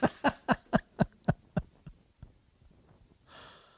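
A man laughing: a run of about ten short "ha" pulses, about four a second, fading away over two and a half seconds.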